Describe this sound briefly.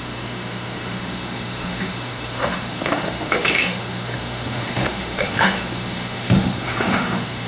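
Steady whir and hiss of a hot-air rework station's fan.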